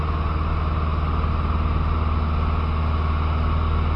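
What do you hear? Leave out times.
Cessna 150's four-cylinder Continental O-200 engine and propeller running steadily in level flight, heard inside the cabin as a constant low drone with airflow noise over it.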